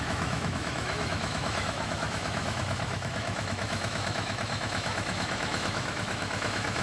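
An engine idling steadily with a fast, even beat.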